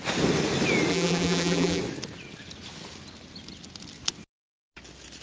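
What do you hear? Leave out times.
Wood campfire crackling, with scattered sharp pops.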